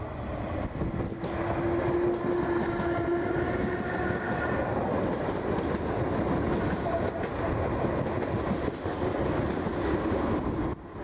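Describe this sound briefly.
Irish Rail 8100-class DART electric train running past and fading into the distance.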